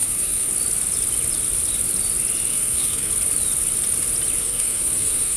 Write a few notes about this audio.
former Soviet airfield, MiG fighter jets, bunkers, shelters, Background Listening Post, DDR, insects, birds